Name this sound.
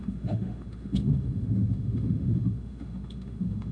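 thunder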